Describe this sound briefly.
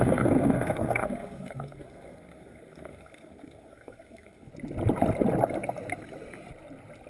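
Scuba diver breathing through a regulator underwater.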